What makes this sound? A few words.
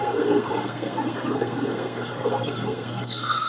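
table saw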